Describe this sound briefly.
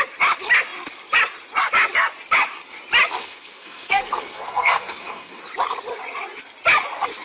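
Several dogs barking at a rearing snake: a rapid, continuous run of sharp barks, often overlapping.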